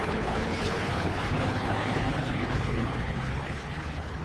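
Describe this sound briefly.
Motor vehicle driving past close by, its engine running with tyre and road noise, the engine pitch rising slightly.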